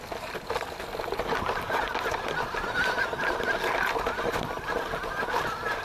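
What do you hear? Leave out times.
Mountain bike riding down a rough dirt forest trail: the bike rattles and clatters over roots and stones, with tyre noise and wind.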